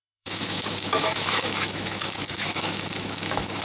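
Scrambled eggs sizzling in an electric frying pan while a plastic spatula stirs and scrapes them across the pan, with small clicks and scrapes over a steady hiss. The sound cuts in abruptly about half a second in.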